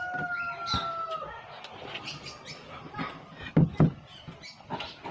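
A rooster crowing: the drawn-out end of the crow, falling slightly in pitch, stops about one and a half seconds in. Scattered small clicks follow, with two louder low thumps just before the four-second mark.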